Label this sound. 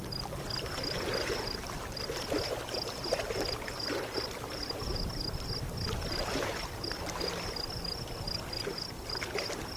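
waves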